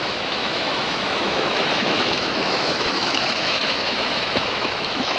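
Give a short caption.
Small sea waves breaking and washing over rocks at the shoreline: a steady rushing of surf that swells and eases as each wave comes in.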